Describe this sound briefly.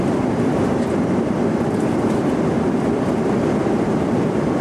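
Steady airliner cabin noise in flight: the even, low rush of engines and airflow, unchanging throughout.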